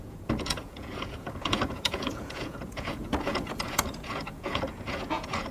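A Würth portable clamping vise being tightened onto a wooden board: irregular metallic clicks and rattles from its screw and jaw mechanism, with one sharper click about four seconds in.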